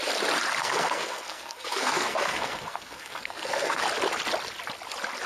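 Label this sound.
kayak paddle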